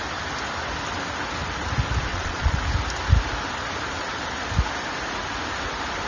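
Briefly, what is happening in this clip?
Steady rain falling, an even hiss throughout. A few brief low rumbles and thumps come through it.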